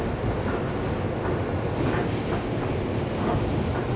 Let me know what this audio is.
Soundscapes > Urban
on the train to school
announcement, station, train